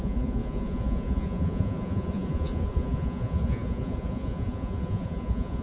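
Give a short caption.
Cabin noise inside a transit bus crawling in traffic: a steady engine rumble with a low hum whose pitch rises and falls as the bus pulls ahead and slows.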